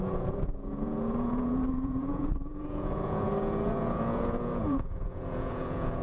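Porsche Cayman 987.2's 2.9-litre flat-six accelerating hard at full throttle, heard from inside the cabin. The engine note climbs steadily in second gear, then drops with an upshift to third about five seconds in.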